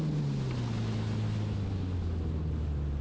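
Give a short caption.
Jet boat's outboard motor running steadily at speed, with wind on the microphone and water rushing along the hull.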